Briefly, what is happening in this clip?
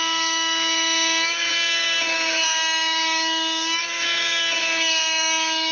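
Festool cordless oscillating multi-tool running at full speed, its blade plunge-cutting into red oak, a steady high-pitched buzz.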